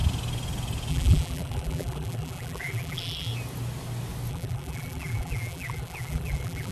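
Outdoor field ambience: a low steady rumble under an insect's fine buzzing that stops about a second in. A bird gives a short call about two and a half seconds in, then a run of quick chirps near the end.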